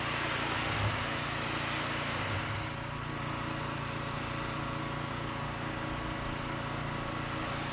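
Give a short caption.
Pressure washer running steadily, its motor humming under the hiss of the lance's wide fan spray as water is misted over chemically treated block paving.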